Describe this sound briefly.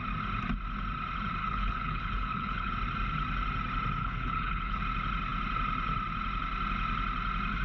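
Motorcycle engine heard from the bike itself while riding, with a steady rush of wind and road noise.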